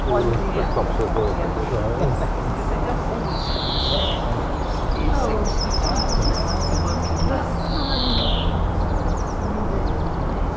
Rewlwy Rd., Oxford, UK - on bridge, ambience
on the bridge, Rewley Rd., early spring morning ambience
(Sony PCM D50)